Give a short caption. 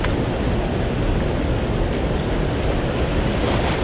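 Steady rushing noise of choppy river water below a dam, mixed with wind on the microphone.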